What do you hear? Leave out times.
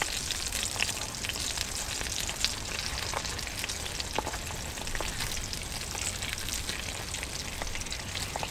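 Potatoes frying and sizzling in a pan over a campfire, with a metal spatula scraping and turning them now and then.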